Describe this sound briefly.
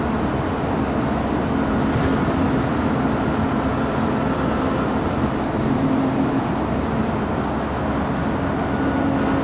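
Cabin noise of a MAN Lion's Classic city bus on the move: its CNG MAN E2876 LUH03 straight-six engine and ZF Ecomat 6HP504C automatic gearbox running under way, with whining tones that shift to new pitches several times, plus road rumble and a few knocks.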